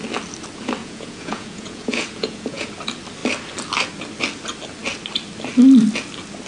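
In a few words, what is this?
chewing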